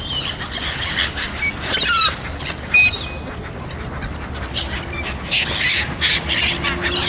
Rotterdam, Noordsingel - big birds eating breadcrumbs
seaguls, ducks and geese feasting on breadcrumbs, given by an old lady.
The Netherlands